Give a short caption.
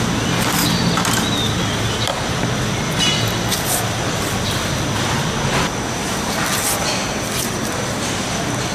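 Street-market background noise: a steady murmur of distant voices and hum, broken by scattered clicks and knocks.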